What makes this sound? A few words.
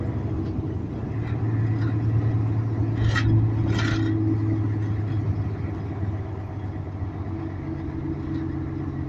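truck engine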